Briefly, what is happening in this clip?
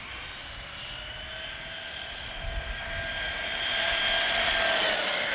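ARRMA Kraton RC monster truck's Leopard 4082 2000kV brushless motor and drivetrain whining at full throttle on a 4S battery during a speed pass, over a steady hiss. The whine grows louder as the truck approaches.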